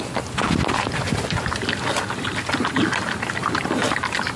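Bulldog eating dry kibble from a metal bowl: a quick, irregular run of crunches and clicks, with a louder burst just under a second in.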